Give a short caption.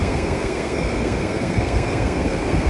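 Rushing water of a fast mountain river pouring over a low weir and running along a walled concrete channel, a steady rush.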